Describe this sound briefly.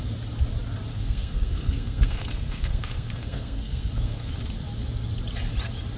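Ducklings foraging in grass and dry leaves: scattered soft rustles and pecks with a few faint, short high peeps, over a steady low rumble.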